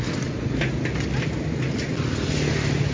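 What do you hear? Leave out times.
Steady rumble of road traffic.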